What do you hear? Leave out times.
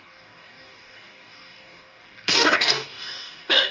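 A man coughing.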